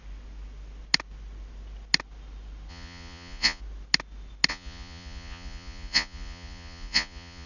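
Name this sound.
mouse click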